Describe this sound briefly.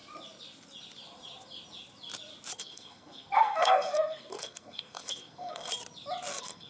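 Yard ambience of hens clucking over a steady high chirping.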